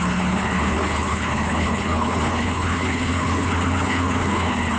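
Heavy dump truck's engine running steadily while the hydraulic hoist tips up its sand-loaded bed.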